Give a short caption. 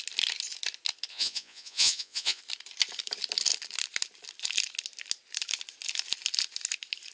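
A crinkly plastic Shopkins blind bag crumpled and torn open by hand.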